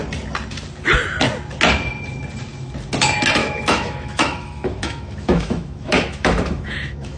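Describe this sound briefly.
Metal wire frame knocking and clattering against the ground and fence as a dog drags it about, a string of irregular knocks, some with a brief metallic ring, over a steady low rumble.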